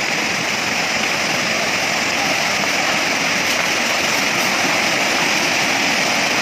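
Steady rushing of a shallow, rocky river, growing slightly louder near the end.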